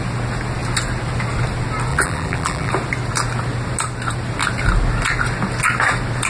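Crisp crunches of raw salad being chewed close to the microphone: a few scattered crunches at first, then quicker and louder from about three and a half seconds in.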